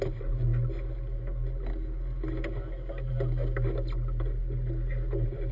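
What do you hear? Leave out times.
Motorboat engine running steadily, a constant low hum, with scattered slaps and knocks of choppy water against the hull.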